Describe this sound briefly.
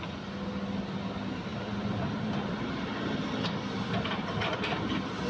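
Hitachi hydraulic excavator's diesel engine running steadily while it loads fill soil into a dump truck.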